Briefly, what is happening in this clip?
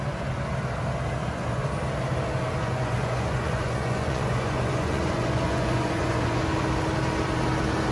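Case IH 2388 combine harvester running steadily under load, a continuous even diesel drone with a steady hum and no change in speed.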